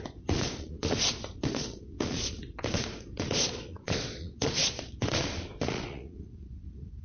Footsteps - sneakers on concrete (walking)
Footsteps indoors on a concrete floor
concrete, indoors, walk, sneakers, walking, steps, Footsteps